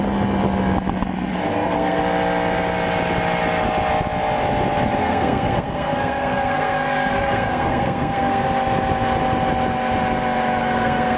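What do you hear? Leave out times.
2015 Yamaha R1's crossplane inline-four engine under way, heard from on the bike.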